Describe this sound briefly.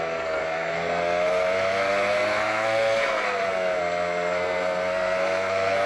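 Honda NSR150's two-stroke single-cylinder engine running under way, its pitch rising and falling with the throttle.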